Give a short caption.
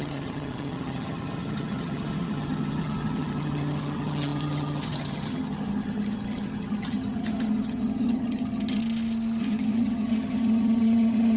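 Cummins ISM inline-six diesel of an MCI D4505 coach pulling under load.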